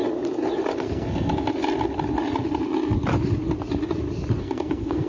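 Steady rolling rumble of a small kick scooter's plastic wheels on an asphalt footpath, mixed with the footsteps of someone walking behind, which come through as a string of short knocks. A heavier low rumble from about half a second in sounds like wind on the microphone.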